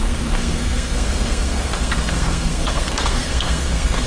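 Scattered clicks of computer keyboard keys and mouse buttons while drawing commands are entered in AutoCAD, over a low steady hum.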